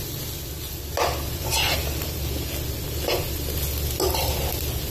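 A metal spoon stirring and mixing minced meat and mashed potato in a non-stick frying pan. It knocks sharply against the pan three times, with softer scraping in between.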